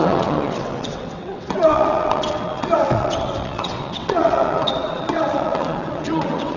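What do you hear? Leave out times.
Tennis ball struck by rackets in a doubles rally.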